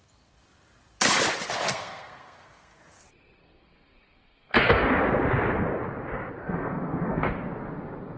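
Two blasts from a pump-action 12-gauge shotgun firing slugs, about three and a half seconds apart. Each is followed by a fading echo; the second rings out longer.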